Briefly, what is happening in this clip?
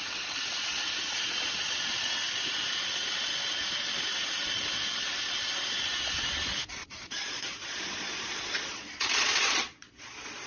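Small electric motors and gears of a motorised Lego Technic hooklift truck model running, a steady whir with a faint high whine that drifts slowly in pitch. The whir breaks off abruptly several times.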